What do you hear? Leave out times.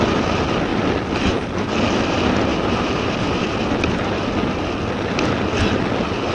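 Mountain bike riding down a wet, muddy forest trail: a steady rush of tyre noise and wind on the body-mounted camera's microphone. A few sharp knocks come from the bike over bumps.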